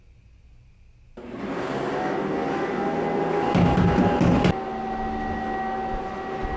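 A steady machine-like drone with a held whine starts abruptly about one and a half seconds in and keeps going. Around the middle, a fist bangs on the wall five or six times in two quick groups.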